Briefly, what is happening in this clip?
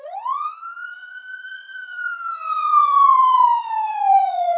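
Police siren sounding a slow wail.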